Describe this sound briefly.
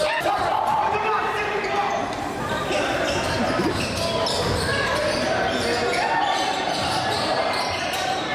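Live basketball game sound in a large gym: a basketball bouncing on the hardwood court among indistinct voices of players and spectators, echoing in the hall.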